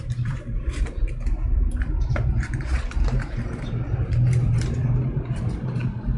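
Hands squeezing and kneading white slime and pressing it into a thin clear plastic tub: a run of irregular sticky clicks and crackles, over a low steady hum.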